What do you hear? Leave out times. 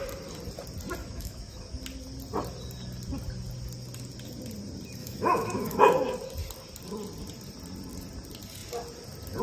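Animal calls.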